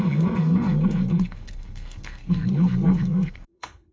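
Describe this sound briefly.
A cat yowling in three long, loud, wavering calls.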